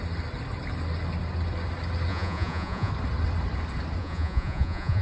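Outdoor park ambience dominated by a steady low rumble, with a fainter hiss above it.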